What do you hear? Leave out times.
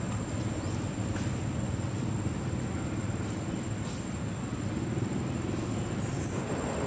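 Steady outdoor background noise, a low even rumble with a constant thin high-pitched tone over it.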